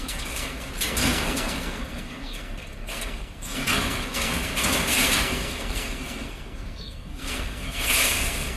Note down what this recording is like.
beladen eines pickups mit eisen von einer baustelle, nachmittags, fieldrecordings international: social ambiences, topographic fieldrecordings